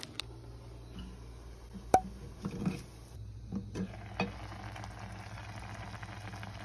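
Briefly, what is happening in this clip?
Plastic instant-noodle packet crinkling loudly as it is torn open.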